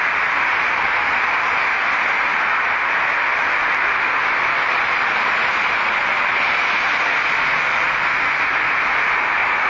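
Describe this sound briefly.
Loud, steady hiss with no breaks and no distinct sounds in it.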